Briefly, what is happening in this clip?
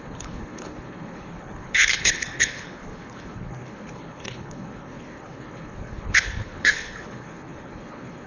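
Cicada.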